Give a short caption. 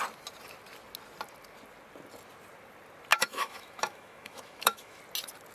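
Metal spoons clinking against a cooking pot and plates while stew and rice are served, in scattered sharp clinks.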